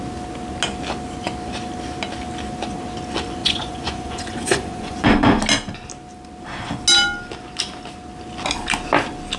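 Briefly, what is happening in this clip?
Eating at the table: a metal spoon and chopsticks clinking and scraping against a glass bowl, with chewing, over a faint steady hum.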